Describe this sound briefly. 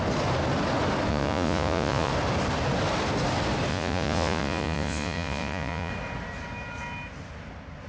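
Freight train of autorack cars rolling past, its wheels clicking over rail joints.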